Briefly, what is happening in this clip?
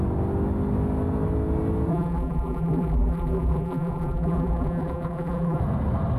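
BMW E92 M3's 4.0-litre V8 running hard.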